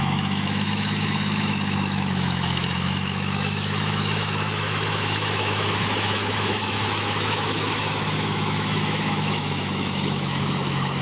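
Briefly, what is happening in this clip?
John Deere 5045D tractor's three-cylinder diesel engine running steadily under load as it drives on cage wheels through deep paddy-field mud.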